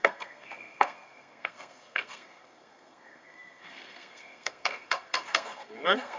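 Chef's knife knocking on a wooden cutting board while chopping cilantro: four single knocks spaced about half a second apart, then a quicker run of light clicks and clinks about four and a half seconds in.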